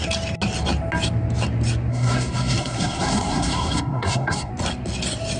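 Wooden spoon scraping and stirring dry curry powder around a clay pot: a gritty rasp of repeated strokes, with two sharper clicks, about half a second in and again about four seconds in.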